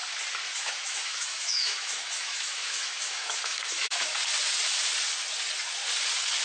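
Steady rain falling, an even hiss sprinkled with many small drip ticks. A brief high falling chirp sounds about one and a half seconds in.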